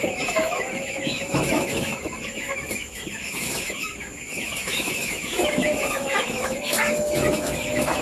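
A flock of young chickens cheeping and peeping continuously, many short high calls overlapping, with scattered small knocks and a faint steady hum underneath.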